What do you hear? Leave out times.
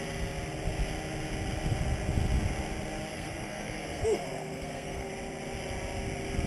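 Paramotor engine idling steadily.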